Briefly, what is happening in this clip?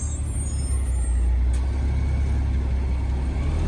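A 2007 American LaFrance Condor side-loader garbage truck drives by with its engine running low and heavy. The revs rise a few times as it pulls along, and its air brakes let out short sharp hisses.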